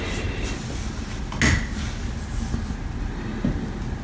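A quiet room with faint movement and handling noise, and one sharp click about one and a half seconds in.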